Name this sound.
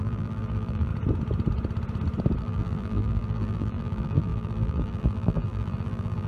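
engine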